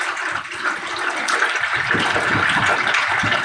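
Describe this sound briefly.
Salt water poured from a plastic jug into a plastic tub of water, a steady splashing pour.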